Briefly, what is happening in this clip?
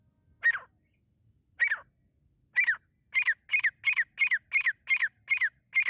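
Grey francolin (teetar) calling.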